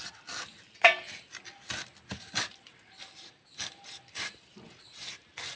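Curved iron blade slicing the tough rind off a ripe pineapple: a run of short rasping cuts, several a second, with one louder click about half a second in.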